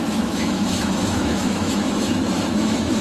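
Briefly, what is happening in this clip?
Freight cars of a CSX train rolling past close by, a loud steady rumble of steel wheels on the rails.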